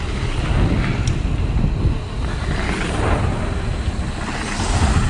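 Mountain bike tyres rolling fast over a gravel trail, with wind buffeting the microphone.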